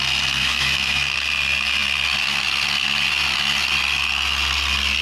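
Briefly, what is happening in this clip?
Handheld electric rotary polisher with a foam buffing pad running steadily on a painted fuel tank, a high whine that wavers slightly.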